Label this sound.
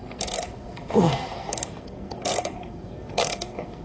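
ratchet wrench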